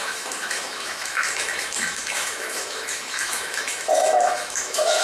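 A puppy's claws clicking lightly on a tiled floor as it walks, with two short, louder sounds that have a clear pitch near the end.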